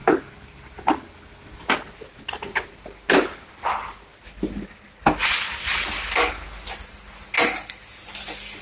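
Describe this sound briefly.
Irregular clicks and clinks of tableware being handled on a table: metal utensils, plastic food trays and dishes knocking together, some strikes ringing briefly.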